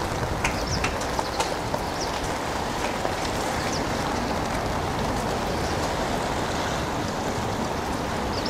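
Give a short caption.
Light rain falling on wet pavement and parked cars: a faint, steady hiss with scattered small drip ticks.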